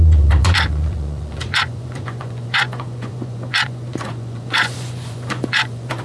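A few keystrokes on a computer keyboard, then a clock ticking steadily, about once a second, in a hushed room. A low bass note fades out at the start.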